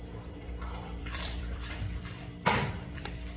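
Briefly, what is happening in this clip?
Cat lapping water from a plastic basin.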